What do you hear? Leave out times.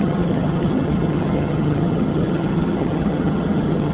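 Blizzard wind blowing hard across the microphone.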